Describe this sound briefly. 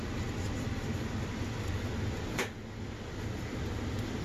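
Steady low machine hum.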